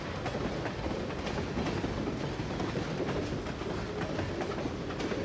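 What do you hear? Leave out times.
A freight train's cars rolling past, their steel wheels clicking and rumbling over the rail joints.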